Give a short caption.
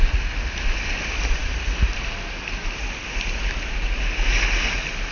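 Wind rumbling on the microphone over small waves washing onto the sand.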